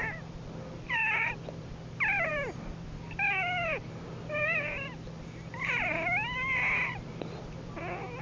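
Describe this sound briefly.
A person squeaking their teeth together to imitate a cat's meows.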